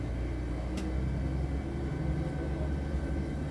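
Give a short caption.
Diesel railcar of the Sanriku Railway 36-100 series pulling away from a station: the engine runs under load with a steady low hum as the car gathers speed.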